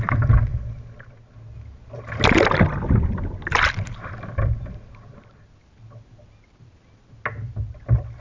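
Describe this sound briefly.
Water splashing and sloshing around a North Shore Atlantic sea kayak as it is rolled over and back up with a Greenland paddle.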